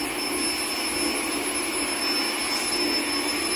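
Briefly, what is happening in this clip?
Experimental electroacoustic drone: a dense, steady hiss with several sustained tones layered over it. The set of tones shifts a few times.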